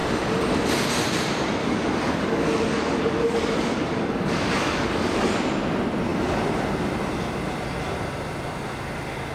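New York City subway train running away through the tunnel, its wheels clattering over the track, with a brief wheel squeal about two to three seconds in. The rumble fades over the last few seconds as the train recedes.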